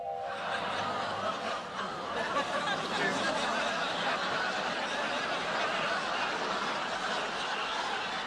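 Studio audience laughing, building up about half a second in after a brief rising chime run at the very start.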